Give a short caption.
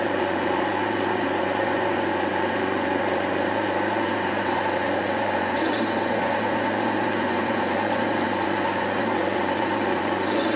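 Vintage metal lathe running steadily under power.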